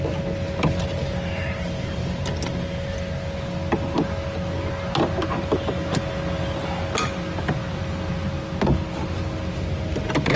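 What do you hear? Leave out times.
Scattered sharp clicks and knocks from hands and a screwdriver working on a Ford Figo's plastic dashboard trim and door-pillar panel, about eight in all, over a steady hum.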